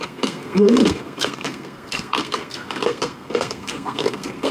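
Crispy deep-fried pork skin (lechon pata crackling) crunching and crackling in a quick, irregular series of sharp snaps as it is torn by hand and chewed. A short voiced sound comes about a second in.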